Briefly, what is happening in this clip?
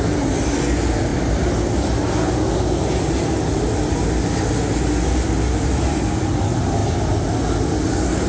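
Several dirt late model race cars' V8 engines running at racing speed around a dirt oval. Their sound blends into one loud, steady drone with no pauses.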